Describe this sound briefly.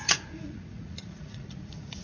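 Handling noise from a handheld camera: a few scattered clicks and knocks over a faint room background.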